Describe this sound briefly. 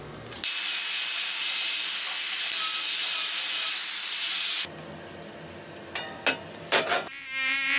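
Light ticks over a low hum as the mesh is TIG tack-welded.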